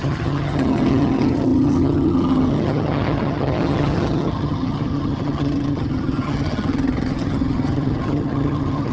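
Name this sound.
dirt bike engine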